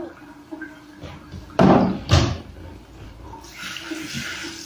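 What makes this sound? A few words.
cat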